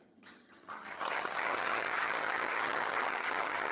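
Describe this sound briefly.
Audience applauding.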